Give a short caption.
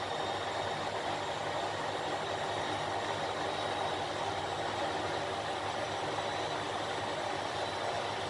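1988 Miele WS 5406 commercial front-loading washing machine running with water in the drum: a steady mechanical hum with several held tones over a noisy rush. No start, stop or change in pace.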